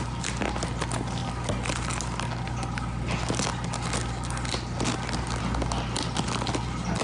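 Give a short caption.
Hands opening a small cardboard album box and handling its plastic wrapping: scattered crinkles, rustles and light taps.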